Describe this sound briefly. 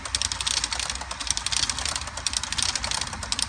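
Metal wheels of HO scale model tank cars clicking rapidly and unevenly over rail joints and a turnout as a long train rolls past, over a low steady hum.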